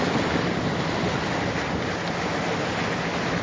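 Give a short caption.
Steady rush of wind on the microphone and sea water moving past a boat, with a low, steady hum underneath from the boat's engine.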